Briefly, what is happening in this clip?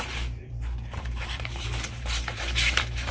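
Paper pages of a picture book being turned and pressed flat by hand: rustling in two stretches.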